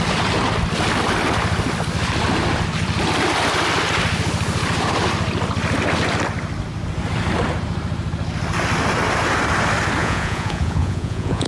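Small waves washing up on a sandy shore, swelling and fading every few seconds, with wind buffeting the microphone. A steady low hum runs underneath, and a single sharp click comes near the end.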